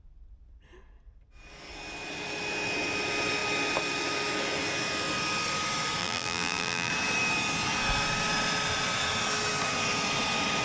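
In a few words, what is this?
vacuum cleaner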